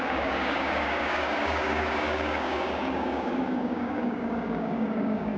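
Auto race motorcycles racing on the track, engines running hard together; the sound swells brighter as the pack passes from about half a second to about three and a half seconds in.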